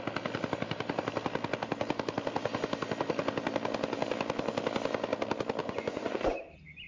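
A helicopter flying: the rapid, even beat of its two-bladed main rotor, with a high steady turbine whine on top. The sound cuts off suddenly about six seconds in.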